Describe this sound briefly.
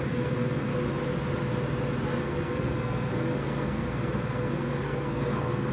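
Motch twin-spindle CNC vertical turret lathe running with a steady, pitched machine hum, with a few light clicks scattered through it.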